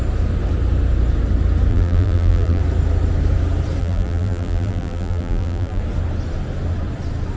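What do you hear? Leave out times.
Street traffic: a steady low rumble of cars.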